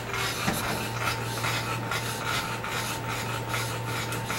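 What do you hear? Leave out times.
Continuous rustling and rubbing with scattered small crackles, over a steady low hum, as cloth and fur are handled close to the microphone.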